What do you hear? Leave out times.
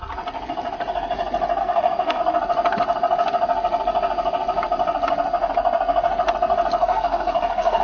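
Whine of a scale RC crawler's electric motor and gear drivetrain as the truck drives over stones.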